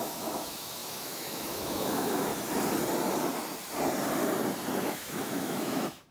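Coin-operated self-service car wash pressure lance spraying a high-pressure jet of water onto a small SUV's wheel and underbody, a loud hiss that swells and dips as the jet moves. It cuts off suddenly about six seconds in, the paid wash time having run out.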